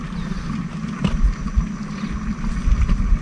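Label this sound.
wind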